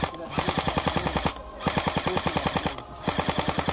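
Airsoft rifle firing full-auto in short bursts of rapid shots, about fifteen a second, with brief pauses between bursts.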